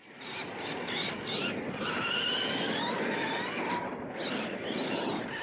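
R/C monster truck driving on a dirt course, its drivetrain whining up and down in pitch several times with the throttle over the rough noise of the tyres on dirt. The sound fades in at the start.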